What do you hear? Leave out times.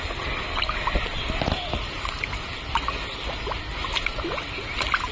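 Muddy water sloshing and splashing as hands grope through waist-deep mud for fish.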